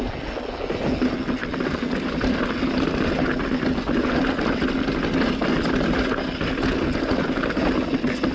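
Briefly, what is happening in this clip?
Mountain bike rolling over a loose, rocky dirt trail: a steady crunch of tyres on gravel and a rattle of the bike over stones, with a steady low hum underneath.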